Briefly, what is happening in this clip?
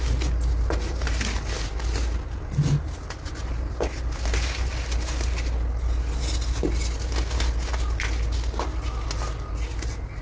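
Hands crushing and crumbling pressed baking soda chunks into loose powder: scattered dry crunches and crackles.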